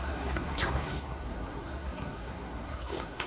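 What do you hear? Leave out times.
A person chewing and biting French fries.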